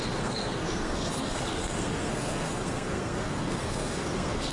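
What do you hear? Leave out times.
Forest ambience: a steady rustling hiss.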